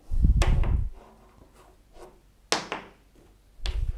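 Wooden blocks knocking and scraping against each other and a wooden tabletop as a block is pushed under a stacked wooden staircase to prop it up. There is a heavy, deep knock with a short rumble about a third of a second in, then two sharper clacks near the end.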